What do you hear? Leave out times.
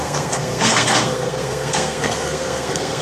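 Bobcat skid-steer loader with a forestry mulcher head running with a steady hum, with repeated bursts of crackling, snapping and hiss as the mulcher grinds cedar trees to chips.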